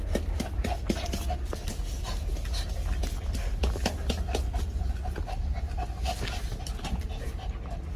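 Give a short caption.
Dog panting while one dog mounts another, with scattered light clicks of paws scuffling on a tiled floor.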